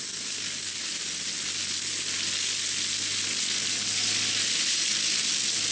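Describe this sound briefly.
Tractor-driven Graecus flail mulcher shredding a stand of tall reeds: a steady, dense hiss of chopping over the low hum of the tractor engine.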